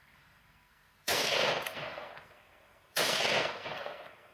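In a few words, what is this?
rifle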